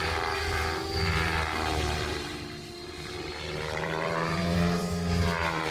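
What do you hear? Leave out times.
Align T-Rex 700E electric RC helicopter in aerobatic flight: the rotor blades' hum with a faint high whine from the electric motor. The pitch sweeps down and up as it passes, and it swells louder and fades several times.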